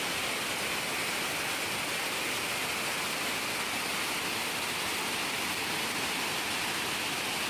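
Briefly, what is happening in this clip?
Heavy, steady rushing of water pouring over a masonry dam's overflow spillway and churning over a weir in the channel below: the reservoir is full and overflowing after days of heavy rain.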